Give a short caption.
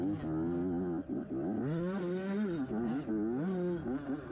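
Yamaha YZ85 two-stroke dirt bike engine, heard from on the bike, revving up and down hard as the throttle is worked on a rough woods trail.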